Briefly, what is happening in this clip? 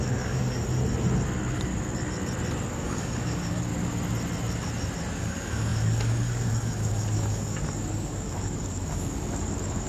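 Insects chirping in the forest: repeated trains of rapid high chirps over a steady high-pitched whine, with a low steady hum underneath.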